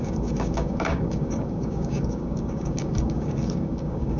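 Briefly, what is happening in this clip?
Pen nib scratching on paper in short drawing strokes.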